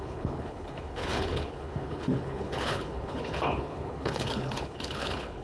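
Plastic wrapping crinkling and rustling as packed mixer grinder parts are handled in a cardboard box with a polystyrene insert, with several sharp light knocks and taps.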